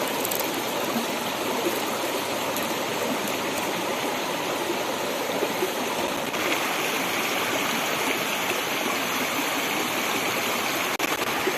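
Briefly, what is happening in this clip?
Shallow stream running over rocks.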